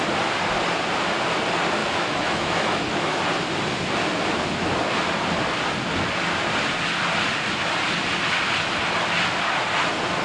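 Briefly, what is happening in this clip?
High-velocity pet dryer blowing a steady rush of air through its hose nozzle, blowing out a heavily shedding double coat.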